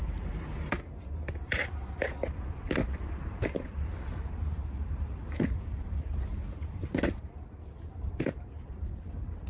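Freshly dug potatoes knocking as they are dropped into a plastic bowl: some nine sharp knocks at irregular intervals, over a low steady rumble.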